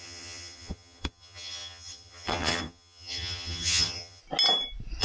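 Glassware being handled as a beer glass and bottle are got out and set down. There are two sharp clicks about half a second in, then rustling and clinks, then a short ringing glass clink and a quick run of knocks near the end.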